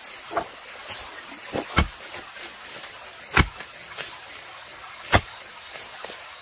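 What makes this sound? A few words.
chopping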